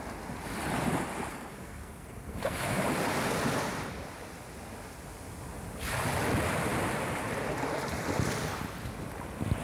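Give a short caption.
Small waves breaking and washing up a sandy shore of the Sea of Azov.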